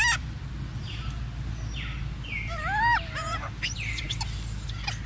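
Macaques calling: high, wavering squeals whose pitch rises and falls, loudest right at the start and again about three seconds in, with shorter chirps between. A steady low rumble lies underneath.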